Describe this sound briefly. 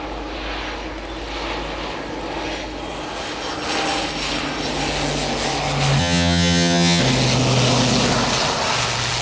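Dornier 228-212 twin turboprop landing.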